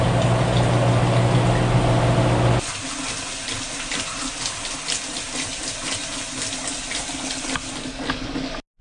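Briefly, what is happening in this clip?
Amana NTW4516FW top-load washing machine in its spin cycle.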